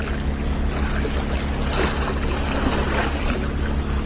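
Water lapping and gently splashing, with a steady low rumble underneath and a couple of faint splashes about two and three seconds in.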